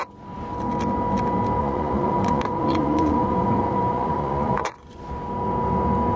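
Steady machine hum with an even high whine over it, dropping out briefly twice.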